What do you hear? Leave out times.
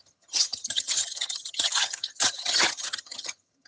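A 2024 Topps Series 1 baseball hobby pack's wrapper being torn open and crinkled by hand.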